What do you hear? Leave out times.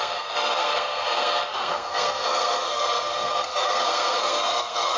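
Retekess TR604 AM/FM portable radio's speaker giving a steady hiss of AM static, with faint crackles, while it is tuned at the bottom of the AM dial.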